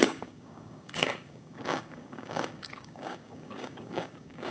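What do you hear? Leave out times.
Close-miked bites into a fresh cucumber slice.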